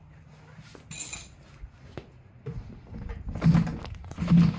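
Giant-scale DLE 222 gas engine being flipped over for a start, giving three short coughing pops about a second apart near the end without catching.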